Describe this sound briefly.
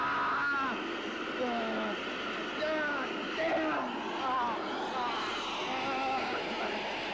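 A man crying out in drawn-out, wordless cries over a steady rushing hiss.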